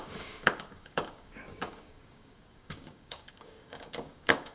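A small screwdriver driving a mounting screw into a Nest thermostat's plastic base plate: a string of irregular sharp clicks and ticks as the blade works in the screw head, the loudest near the end.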